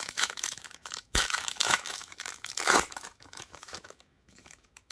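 Foil wrapper of a Mosaic 2021 baseball card pack being torn open and crinkled by hand, with dense crackling for about three seconds, loudest just before the end of that stretch, then dying away to a few faint rustles.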